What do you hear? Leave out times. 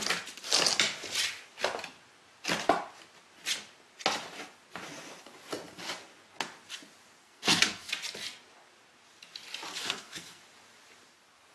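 Cat scrambling about inside a cardboard box.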